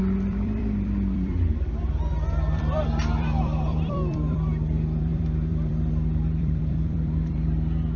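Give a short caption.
McLaren P1 GTR's twin-turbo V8 running.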